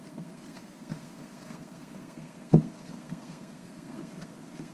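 Handling noise from a rubber impeller being twisted and pushed into a Mercruiser raw water pump housing: faint rubbing and a few small clicks, with one sharp knock nearly three seconds in.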